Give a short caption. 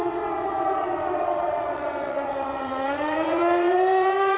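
Federal Signal 508 rotating outdoor warning siren sounding a wail for its test. The pitch winds up, holds.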